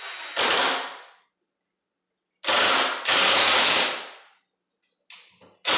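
Cordless power driver driving screws into plywood in short bursts: a softer run at the start, then loud bursts about a second in, from about three to four and a half seconds in, and again near the end.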